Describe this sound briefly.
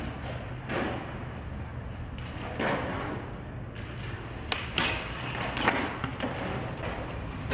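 Skateboard wheels rolling over concrete, with about ten sharp clacks and thuds of boards popping and landing, scattered irregularly through the stretch.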